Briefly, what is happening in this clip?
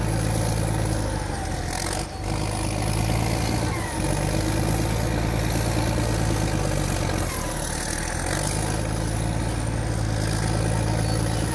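Caterpillar D8 bulldozer's diesel engine working hard as it pushes dirt and debris, its note dipping briefly several times and recovering, with a high whine rising and falling above it.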